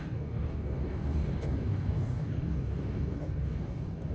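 Steady low rumble of street traffic running close by, with a few light clicks of eating utensils.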